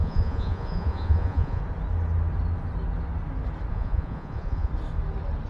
all the mornings of the ... - mar 21 2013 thu